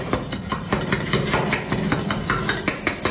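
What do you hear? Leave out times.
Knife blade striking and scraping the rim of a round aluminium baklava tray in rapid repeated strokes while cutting the pastry layers around its edge.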